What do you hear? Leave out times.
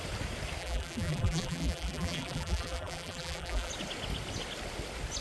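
Outdoor ambience: a low, uneven rumble on the phone's microphone that swells and fades.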